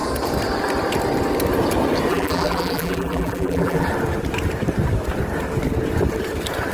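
Bicycle freewheel ratchet clicking rapidly as the bike coasts, over a steady rumble of riding.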